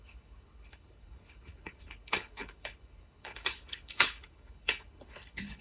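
Adhesive tape being pulled and wrapped to fix a hairbrush to a hand: a run of faint, short rips and crinkles, most of them in the second half.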